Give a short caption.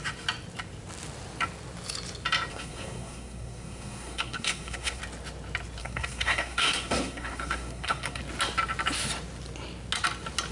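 Small metal screws clinking in the hand and clicking against a plastic bracket and aluminium tube as they are pushed into place. The clicks are scattered and irregular.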